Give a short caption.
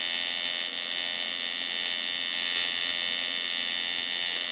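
AC TIG welding arc buzzing steadily as a cast iron grate is brazed with silicon bronze rod.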